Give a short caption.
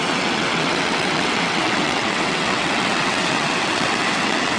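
Waterfall on a mountain creek: a steady, even rush of water cascading over rock ledges.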